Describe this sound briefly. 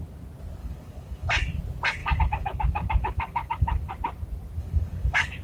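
A squirrel scolding in alarm, faint.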